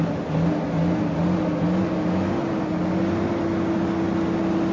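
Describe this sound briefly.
Semi truck's diesel engine revved hard from idle.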